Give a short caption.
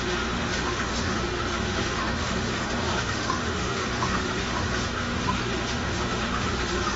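Saltwater aquarium filter and circulating water trickling and bubbling steadily, with small drips and a low steady hum underneath.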